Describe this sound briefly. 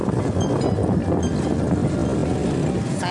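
Small motorbike engine running steadily while riding, a dense low rumble mixed with wind on the microphone.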